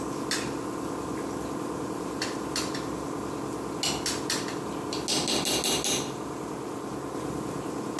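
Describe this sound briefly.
Stainless steel spoon stirring in an aluminium pressure cooker and clinking against its sides and rim.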